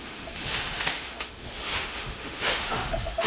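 Strong gusting wind buffeting the microphone with a low rumble, and rushing through the trees in surges about once a second.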